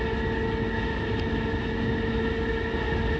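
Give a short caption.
EMD locomotive in dynamic braking, heard inside the cab: a steady howl of several whining tones over the heavy rumble of the running locomotive.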